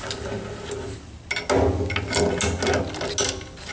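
Metal clicks and knocks as the steel drive arm of a hydraulic chain pipe wrench is handled and fitted onto the wrench, a quick run of clicks starting about one and a half seconds in.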